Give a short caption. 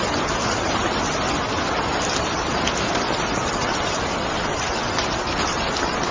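Steady rain falling, an even hiss with many scattered sharper drop hits.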